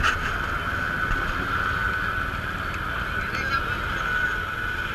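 A horn sounding one steady high note, held without a break, over a low rumble. A few sharp knocks come in the first second and a half.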